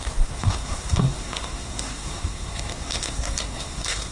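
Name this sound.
toy mouse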